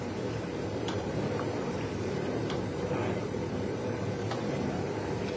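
A big aluminium pot of rice at a rolling boil over a strong flame: a steady low roar, with a few light knocks as a long stick stirs the pot.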